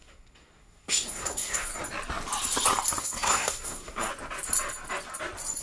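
A dog making play noises and scrabbling on a bed's comforter during rough play. The sound starts abruptly about half a second in and keeps going.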